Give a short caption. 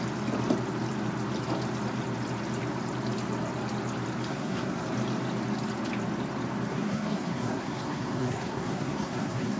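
Kitchen tap running steadily, spraying water onto a fish on a plastic cutting board in a sink. A few light clicks stand out now and then.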